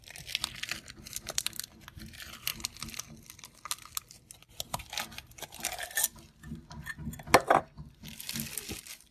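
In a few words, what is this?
slime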